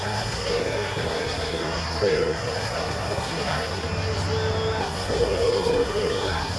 W Arthur Hart St, Fayetteville, AR, USA - Late-night FM and Open Window (WLD2018)
A brief survey of the FM band with the bedroom window open in Fayetteville, Arkansas. Also traffic from Highway 71/Interstate 49, about 200 feet away, and cicadas. For World Listening Day 2018. Recorded via Olympus LS-10 with built-in stereo mics.